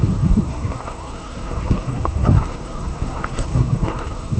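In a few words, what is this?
footsteps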